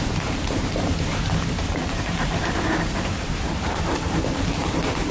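Rapid, irregular light pattering and rustling from a person on a yoga mat shaking raised arms and legs loosely in the air, with many small taps.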